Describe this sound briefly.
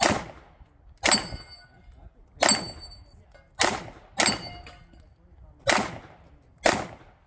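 Pistol shots, about thirty in all.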